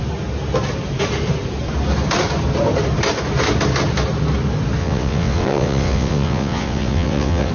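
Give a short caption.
Ramen-shop kitchen sounds: a steady low hum of kitchen equipment with scattered clinks and knocks of utensils and dishes.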